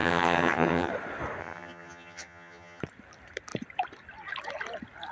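A small sea wave rushes up the sand at the water's edge, loudest over the first second, then fades as it spreads out and drains back. Sharp little taps are scattered throughout.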